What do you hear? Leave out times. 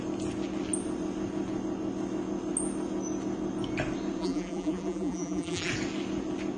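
A house sparrow splashing as it bathes in a water-filled cup and saucer: a few brief splashes and drips over a steady low hum.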